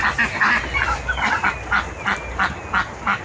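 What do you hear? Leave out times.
A flock of white domestic ducks quacking in quick runs of short calls.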